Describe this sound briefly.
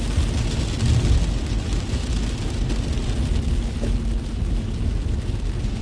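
Inside a moving car in heavy rain: a steady low road rumble with the hiss of tyres on the wet road and rain on the car.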